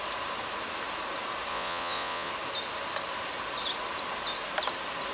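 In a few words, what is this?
bird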